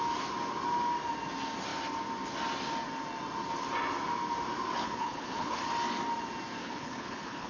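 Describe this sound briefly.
A steady mechanical hum with a high, slightly wavering whine, over which come soft brush strokes on a horse's mane and coat.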